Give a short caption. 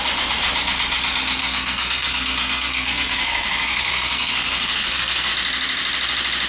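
Construction-site diesel engine running.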